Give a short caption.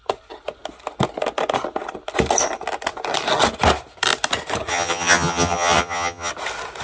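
Cardboard box, paper booklet and clear plastic tray of a die-cast model airplane being handled: rustling and rubbing in irregular bursts, with many sharp plastic clicks and a few short pauses.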